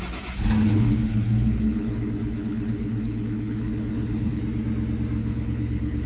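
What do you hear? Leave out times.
2001 Ford Mustang GT's 4.6-litre V8, heard from the driver's seat, started from cold.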